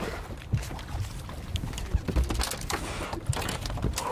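A hooked bass splashing and thrashing at the surface right beside a boat, then swung aboard on the rod near the end, with scattered knocks and clunks and a steady low wind rumble.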